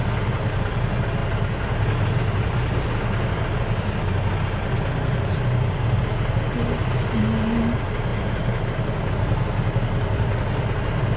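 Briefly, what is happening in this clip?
Semi truck's diesel engine running steadily at low revs, heard from inside the cab.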